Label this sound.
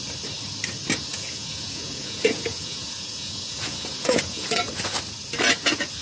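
knocks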